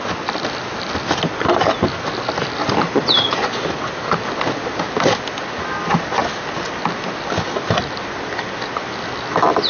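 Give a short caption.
Paper-pleated cabin air filter being worked into its plastic housing behind the glove box: irregular clicks, taps and soft scraping as the frame rubs and catches.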